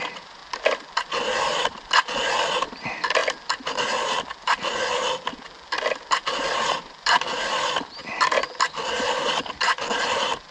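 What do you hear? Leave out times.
Chainsaw chain being sharpened with a hand file.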